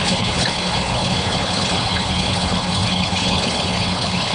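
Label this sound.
machine hum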